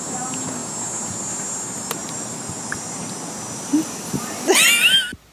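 Steady high-pitched chorus of insects, with a few faint ticks. About four and a half seconds in comes a short, loud call with a wavering pitch, and then the sound cuts out.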